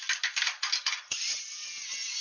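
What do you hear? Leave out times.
Makita 4.5-inch angle grinder with a thin Osborn cutoff wheel cutting through a rusted-on exhaust pipe.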